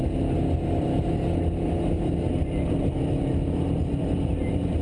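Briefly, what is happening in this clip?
Subaru Forester XT's turbocharged flat-four engine and tyre noise heard from inside the cabin while cruising at highway speed, the engine note wavering a little in pitch.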